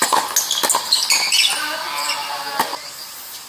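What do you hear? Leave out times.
Tennis balls struck by rackets and bouncing on a hard court during doubles rallies: clusters of quick sharp pops, with short lulls between points.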